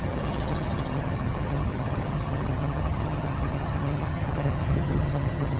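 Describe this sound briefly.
The truck's Cummins ISC inline-six diesel running steadily to power the Prentice hydraulic grapple boom as it swings and lifts, with a faint steady whine over the low rumble.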